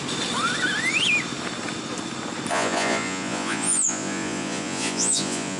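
Baby macaque giving a few faint, high-pitched cries that rise in pitch, each separate and short, over a steady low hum.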